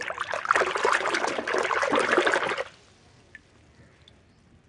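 A hand swishing and splashing a plastic toy through a plastic basin of muddy water for about three seconds, stopping suddenly, then a couple of faint drips as the toy is lifted out.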